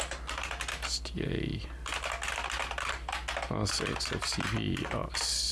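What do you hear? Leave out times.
Typing on a computer keyboard: runs of quick key clicks with short pauses, as lines of code are entered. A man's voice can be heard speaking indistinctly in a few short stretches between the keystrokes.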